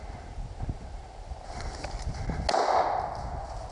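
A single shotgun shot about two and a half seconds in that brings the bird down. Low rustling noise runs before it.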